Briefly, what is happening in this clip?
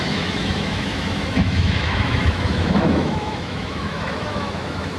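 Flame effects on a theme-park special-effects set.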